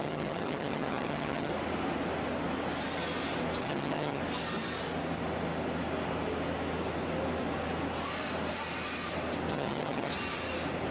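Okuma CNC vertical lathe cutting a steel ring, running with a steady low hum and rumble. Four short bursts of hiss break in over it.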